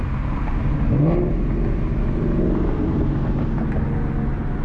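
2019 Mustang GT's 5.0-litre V8 running through a Corsa Xtreme catback exhaust as the car drives; the note rises briefly about a second in, then holds steady.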